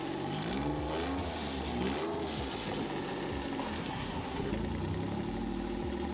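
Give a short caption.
Porsche 996's flat-six engine running just after starting, revved up and down several times before settling to a steady idle. The mechanic thinks the throttle cable is routed wrong, because the throttle body does not return all the way.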